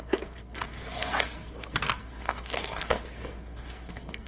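Soft rustling and crinkling with scattered small clicks and taps as crafting materials (fabric, an acrylic ruler, button packets) are handled on a work table, with a longer rustle about a second in.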